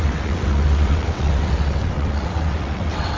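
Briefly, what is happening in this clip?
Freight train of railroad tank cars rolling past.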